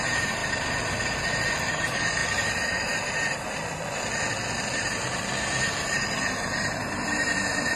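High-pressure LPG fire-gun torch burning with a steady rushing noise and a thin steady whistle, its flame held on a metal joint to bring it to red heat for brazing.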